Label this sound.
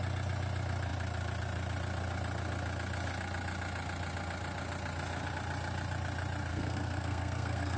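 car engine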